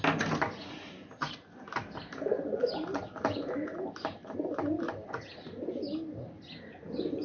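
Pigeons cooing, a faint low wavering call repeated about once a second, with light clicks of wires and a plastic terminal block being handled on a circuit board.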